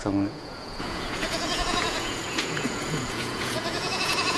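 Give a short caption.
Outdoor ambience with many faint, short, scattered calls in the distance, with a thin steady high tone over them.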